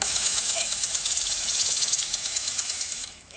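Water spraying from a garden-hose sprinkler with a loud hiss that starts suddenly about a third of half a second in and fades away near the end.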